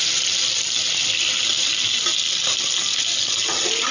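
Soaked soya chunks sizzling steadily in hot oil in an aluminium pot, with a few faint clicks of the ladle against the pot.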